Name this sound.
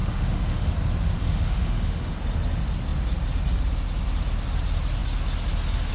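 truck engine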